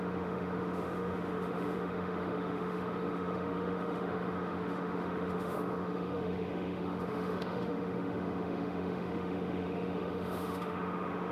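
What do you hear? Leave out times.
TriMet WES Stadler GTW diesel railcar standing at a platform, its diesel engine idling with a steady, even hum, with a few faint clicks.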